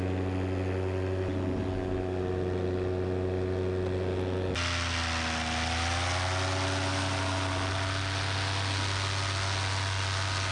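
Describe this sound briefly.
Two-stroke paramotor engine and propeller running steadily in flight.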